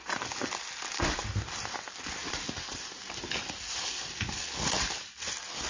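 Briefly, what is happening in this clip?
Plastic bubble wrap being cut open and handled: irregular crinkling and rustling of the plastic, with a few sharper crackles.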